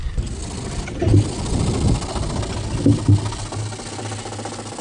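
Hand sanding around the edge of a boat's window opening with a sanding pad, a faint scratchy rasp, broken by a few dull knocks against the hull.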